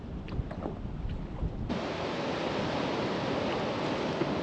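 Wind buffeting the microphone with a few light clicks. About two seconds in it changes abruptly to a steady rush of flowing river water.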